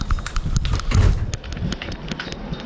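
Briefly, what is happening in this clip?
A dog's paws and claws clattering in quick, irregular clicks and knocks as it bounds up concrete steps and onto a hard floor.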